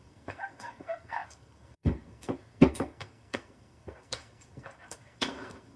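Sharp clicks and knocks of clear acrylic stamp blocks being handled on the craft table as the stamps are wiped clean on a chamois. The loudest knocks come about one and a half and two and a half seconds in, with faint short vocal sounds about half a second in.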